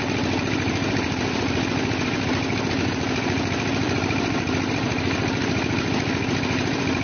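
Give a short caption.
Large band sawmill running and sawing a log lengthwise: a loud, continuous machine hum with one steady pitch and no letup.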